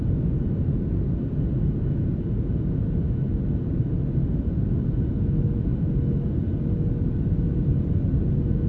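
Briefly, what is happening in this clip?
Steady low rumble inside a Boeing 737-700's cabin on approach to landing, heard from a seat over the wing: CFM56 engine and airflow noise with a faint steady hum.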